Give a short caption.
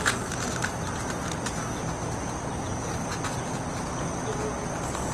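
Copy paper rustling and crinkling in the hands as it is rolled into a tight cone.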